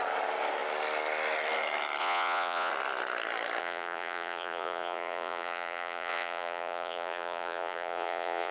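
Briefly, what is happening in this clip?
Several dirt-track racing buggies' engines running at high revs together, their pitches overlapping and rising and falling as the cars accelerate and lift through the corners.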